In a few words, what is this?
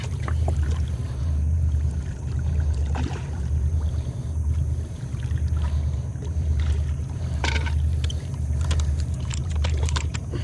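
boat engine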